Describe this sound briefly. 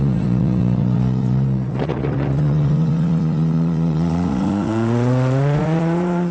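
Nissan 200SX's four-cylinder engine heard from inside the cabin, revs rising under acceleration.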